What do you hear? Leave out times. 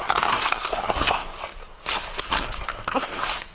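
Water sloshing and splashing, with sticks and brush rustling, in uneven bursts as a trapped beaver in a 330 body-grip trap is hauled by hand out of a flooded bank hole.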